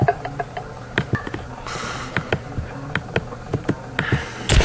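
A series of faint, short clicks at an irregular pace, several a second, then a sudden loud burst of sound near the end.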